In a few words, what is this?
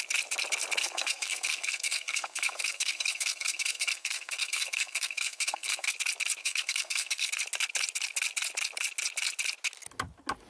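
plunger washer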